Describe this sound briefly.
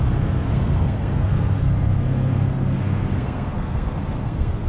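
Street traffic.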